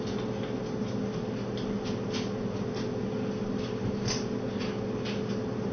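Plastic pedal of a Cubii Jr elliptical being handled against its crank arm while its screw holes are lined up: faint scattered clicks, and one sharp plastic clack about four seconds in. A steady background hum runs underneath.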